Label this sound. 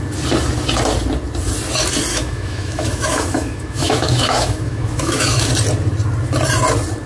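spatula stirring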